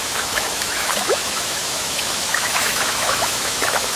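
River water lapping at the bank: a soft, steady wash with faint scattered little splashes and ticks.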